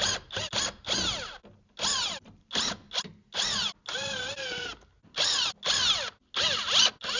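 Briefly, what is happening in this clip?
Cordless drill/driver with a T30 Torx bit backing out the screws of a plastic splash shield under a car. It runs in about a dozen short trigger bursts, its motor whine sweeping in pitch with each one.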